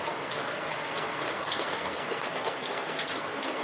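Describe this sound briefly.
Street-stall cooking: a steady hiss of a gas burner and frying food, with irregular sharp clinks of metal utensils against a pan.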